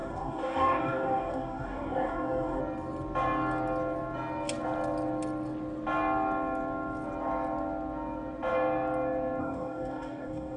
Tours, France - Cathedral bells
The Saint-Gatien cathedral bells. It's nothing else than cauldrons, this bells have a pure bad sound, not very respectable for a big cathedral like that.
13 August